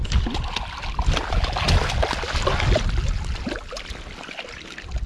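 Water splashing and sloshing close by, irregular and busiest in the first half, over a low rumble.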